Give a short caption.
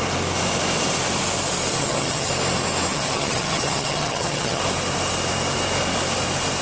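AgustaWestland AW109's twin turbine engines running up during start-up.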